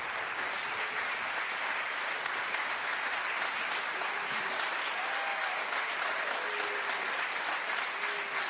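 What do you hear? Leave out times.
Audience applause in an auditorium, a steady, continuous clapping for the whole stretch as the performers take their bows at the close of the concert.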